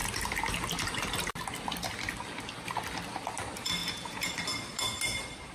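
Wooden chopsticks whisking beaten eggs in a glass bowl: a quick wet clicking and sloshing, with a few sharper ringing taps of the chopsticks on the glass in the second half.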